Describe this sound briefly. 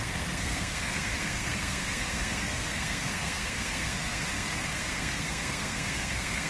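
Small waterfall cascades splashing steadily over rocks into a pond, an even rushing of water.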